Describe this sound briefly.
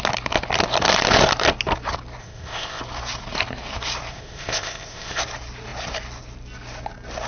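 Wrapper of a 1991 Donruss baseball card pack crinkling and tearing as it is worked open by hand.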